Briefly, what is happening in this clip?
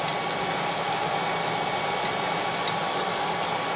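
Blacksmith's hammer striking hot iron on an anvil, drawing out round stock to a square point for a nail.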